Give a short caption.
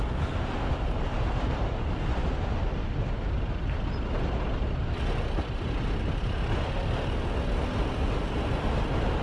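A car driving along a road: steady tyre and engine rumble, heaviest in the deep bass.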